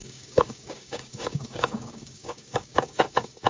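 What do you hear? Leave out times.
A kitchen knife chopping an onion on a wooden cutting board.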